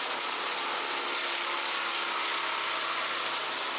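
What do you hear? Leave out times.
Vermeer BC1000 brush chipper running loud and steady while cut brush and branches are fed through it, the machine's note shifting now and then.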